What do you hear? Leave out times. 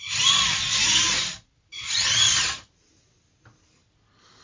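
Small electric drive motors and gears of a radio-controlled 1/16 Bruder CAT compact loader whirring in four bursts, the whine rising and falling in pitch as it drives and turns on the spot with skid steering.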